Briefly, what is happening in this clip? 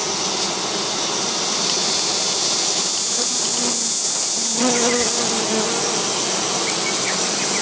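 Japanese honeybees buzzing in a mass at the hive entrance.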